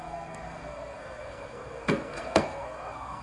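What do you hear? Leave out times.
An emergency vehicle's siren wailing, sliding slowly down in pitch, back up, and down again.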